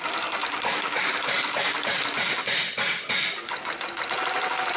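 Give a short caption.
Off-arm zig-zag industrial sewing machine with walking-foot top and bottom feed and an Efka DC motor, stitching with a fast, even needle rattle.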